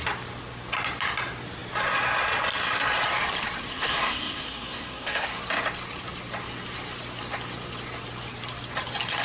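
Small plastic spin top with a magnetic tip spinning on a hard tabletop, a thin metal wire snake stuck to its tip rattling and scraping against the surface in a light buzz. The buzz is loudest from about one and a half to three and a half seconds in and again near the end. A couple of sharp clicks come about half a second in.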